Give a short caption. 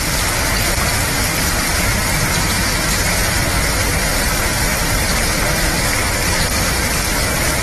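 Steady rushing of water churned up along the hull of an inland container ship as it moves slowly into a lock chamber, with a low rumble underneath.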